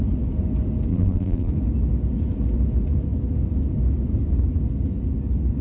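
Steady low rumble of airflow and engines heard inside the cabin of an Airbus A321neo on its landing approach with the flaps extended.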